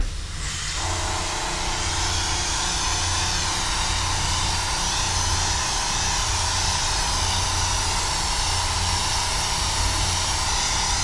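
Airbrush spraying thinned paint: two short spurts of air and paint, then a steady hiss from about a second in that cuts off shortly before the end. It is laying down a transition layer, a watered-down wash of the base coat.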